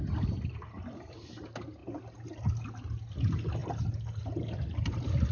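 Water lapping and trickling along the hull of a small sailboat under way, with a few faint clicks.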